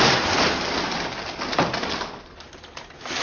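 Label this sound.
cereal bag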